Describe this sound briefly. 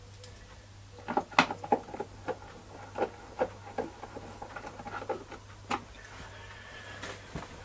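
Scattered light knocks and clicks of hard objects being handled and moved.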